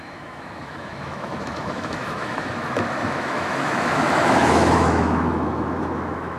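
A Mini car driving past close by, its tyre and engine noise swelling to a peak about four and a half seconds in and then fading.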